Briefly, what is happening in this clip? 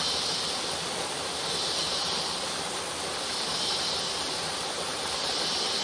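Rushing water of a small mountain stream cascading over mossy boulders: a loud, steady hiss of white water.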